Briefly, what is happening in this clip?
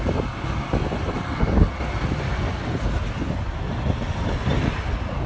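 Steady engine and road noise from riding through street traffic, with wind buffeting the microphone.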